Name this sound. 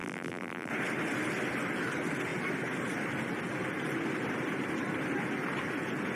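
ferry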